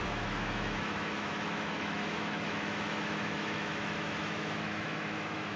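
New Holland 8160 Turbo tractor's six-cylinder turbo diesel running steadily under load while pulling a plough.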